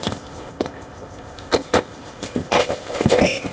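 Christmas decorations being handled in a plastic storage bin: a few light knocks and rustles as items are moved about, the loudest knock near the end.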